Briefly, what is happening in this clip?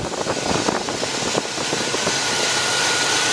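Freshly rebuilt engine of a 1999 Chevrolet Silverado 1500 idling steadily, heard up close from the open engine bay, with a thin steady whine above the engine noise.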